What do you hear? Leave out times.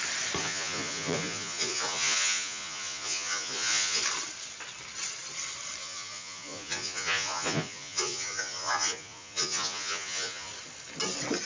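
Small fish and aubergine sizzling as they fry in a metal kadai, stirred with a metal spatula that scrapes and knocks against the pan.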